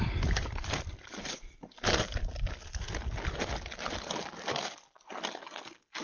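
A sack holding a freshly caught pike handled and set down in an inflatable boat: rustling and knocking close to the microphone, with a short pause near the end.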